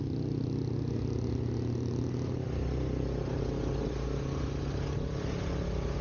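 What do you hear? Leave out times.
Motorcycle engine running under way.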